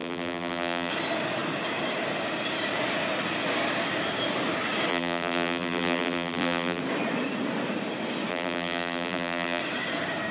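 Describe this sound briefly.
Double-stack container freight train passing at close range: a steady rumble and clatter of steel wheels on rail, with a faint high tone coming and going.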